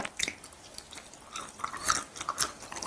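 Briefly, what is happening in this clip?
Close-miked chewing of crunchy fried, breaded food, a cheese stick dipped in teriyaki sauce: many small irregular crunches and bites throughout.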